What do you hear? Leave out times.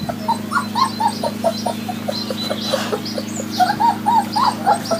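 American Akita puppies whimpering and yipping.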